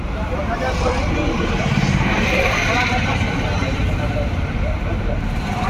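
Indistinct voices talking in the background over a steady low rumble, with two sharp clicks right at the start.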